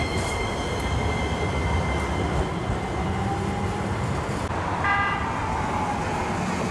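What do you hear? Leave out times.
Hiroden low-floor articulated streetcar pulling away from the stop.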